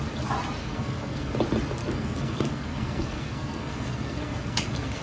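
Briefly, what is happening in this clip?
Starch-coated chicken wing pieces deep-frying in a wok of hot oil, a steady sizzle and crackle of bubbling oil. A metal ladle knocks and clinks against the wok now and then, over a low steady hum.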